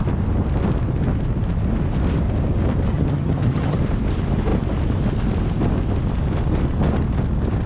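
Loud, steady wind buffeting the microphone, a continuous low rumble with no distinct engine note.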